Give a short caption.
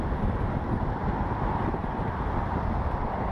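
Motorcycle riding noise: wind rushing over the helmet-mounted microphone, mixed with the Yamaha XT660Z Ténéré's single-cylinder engine running at low speed in traffic.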